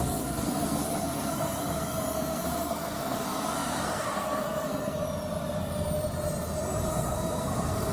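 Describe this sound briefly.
Model jet turbine of a scale RC F-5 Tiger running on the ground: a steady loud rush under a high turbine whine that rises and falls in pitch.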